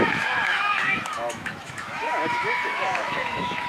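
Indistinct shouting and chatter from players and spectators across a baseball field, several voices overlapping, with one long drawn-out call held for almost two seconds in the second half.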